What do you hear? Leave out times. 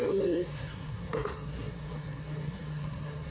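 A steady low hum with a few soft knocks and clinks as a stainless steel mixing bowl is tipped and handled over foil baking pans while thick cake batter is poured out.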